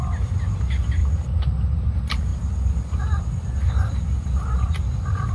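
Domestic fowl calling again and again, short calls about every half second in the second half, over a steady low rumble, with an occasional sharp click.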